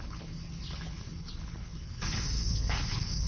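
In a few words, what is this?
insects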